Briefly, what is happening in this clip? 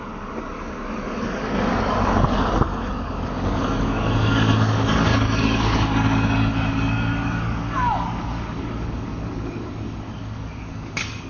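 A car driving past on the street.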